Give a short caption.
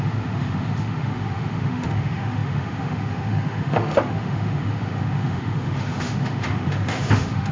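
Kitchen cooking sounds.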